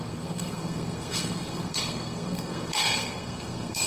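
A metal spoon clinking and scraping against a plate of rice as food is scooped up: a handful of sharp clinks, the loudest about three seconds in.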